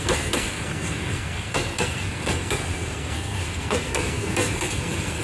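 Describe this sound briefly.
Freight train's wheels clicking over the rail joints in repeated groups of sharp knocks, over the steady rumble of a D10H diesel locomotive running, heard from inside the locomotive's cab.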